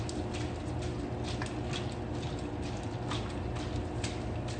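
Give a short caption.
Commercial spiral dough mixer running steadily, its motor humming, while the spiral hook kneads bread dough and the dough slaps wetly against the stainless steel bowl in many short, irregular smacks.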